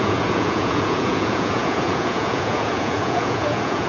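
Steady rush of ocean surf breaking and washing up the beach.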